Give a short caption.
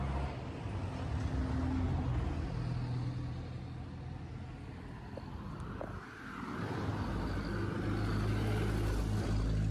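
Road traffic passing close by: cars, jeepneys and motorcycles running in a steady stream of engine and tyre noise.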